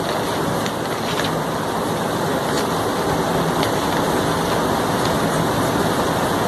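Scissors snipping through a paper pattern sheet, with light paper rustling, under a loud steady rushing noise.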